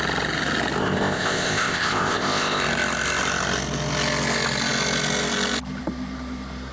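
Water spraying and splashing onto the river surface beside the pontoon hull, a steady rushing over a constant low machine hum. The rushing cuts off suddenly about five and a half seconds in, leaving the hum and a single click.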